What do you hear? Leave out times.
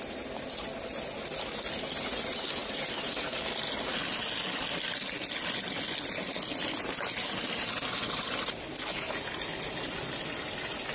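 Steady rain falling, a continuous hiss.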